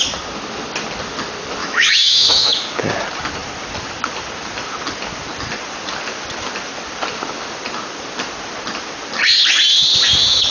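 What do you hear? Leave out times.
Lemur calls.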